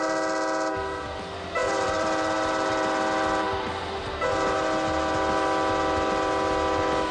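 San Diego Gulls arena goal horn sounding three long, steady blasts, the last the longest.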